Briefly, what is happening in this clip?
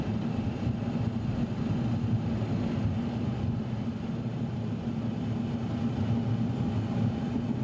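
Steady noise of a Boeing 737 Classic taxiing with its CFM56 jet engines at idle, heard inside the cockpit: an even low hum with a faint higher whine that comes and goes.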